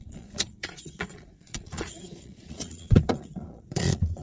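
Light metallic jingling with irregular sharp clicks and knocks, the strongest knock about three seconds in.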